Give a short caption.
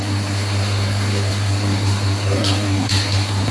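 Steady low mechanical hum of a fan or motor.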